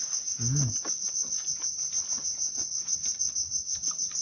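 Crickets chirring in a steady high-pitched chorus that pulses several times a second. A short hum of a voice comes about a second in, and there are small clicks.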